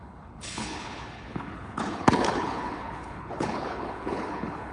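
Tennis balls being struck by rackets and bouncing on the court in a rally: several sharp pops about a second apart, the loudest about halfway through, each echoing in a large indoor hall.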